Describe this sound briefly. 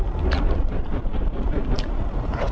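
Close-miked eating of chocolate mousse cake: soft, wet chewing with many sharp, irregular mouth clicks and smacks, over a steady low hum.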